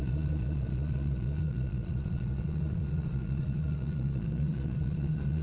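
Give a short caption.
A 1955 Chevrolet pickup's LT1 V8, a 5.7-litre engine out of a 1995 Impala SS, idling steadily. A thin, steady whine sits above the engine note.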